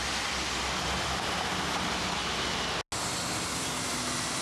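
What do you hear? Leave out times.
Street traffic with city buses and cars driving past, the bus engines running, in several short takes joined by brief dropouts.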